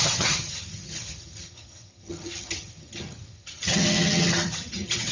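Sewing machine stitching in short runs, securing a strap handle onto a cloth bag: one run dying away at the start, then quieter handling of the fabric, then another run of about a second near the end.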